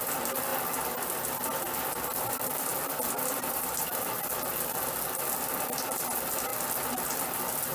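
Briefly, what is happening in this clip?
Water spraying steadily from a Mira Advance ATL electric shower's head and spattering into the shower, the unit running at its maximum temperature setting as a stage of commissioning.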